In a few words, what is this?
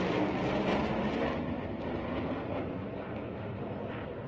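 jet aircraft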